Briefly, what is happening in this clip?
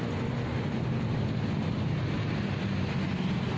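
Steady road traffic noise, cars and motorcycles driving past on the bridge deck, a continuous low rumble.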